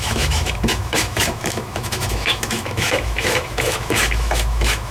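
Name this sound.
ink pad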